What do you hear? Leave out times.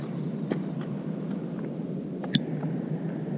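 Scattered clicks, knocks and rattles of fishing tackle being handled and set up, including a metal multi-rod holder being tightened with a wrench.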